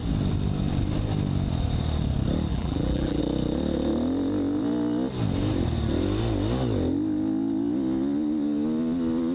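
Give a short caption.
Dirt bike engine under hard riding, heard from the rider's helmet.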